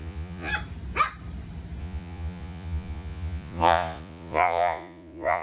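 A dog barking: two short barks about half a second in, then three louder barks in the second half.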